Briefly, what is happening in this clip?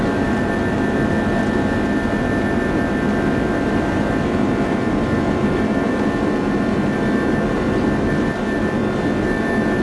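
Boeing 777-200ER's twin turbofan engines at takeoff thrust, heard from inside the cabin over the wing: a steady loud jet roar with several held whining tones, through the takeoff roll and into the climb.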